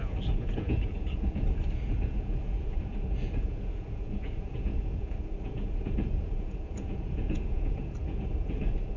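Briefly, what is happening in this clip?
Moving train heard from inside a passenger carriage.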